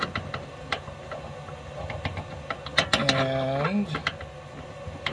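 Screwdriver turning a small terminal screw on a brass battery current shunt: irregular light metallic clicks and ticks as the bit works in the screw head.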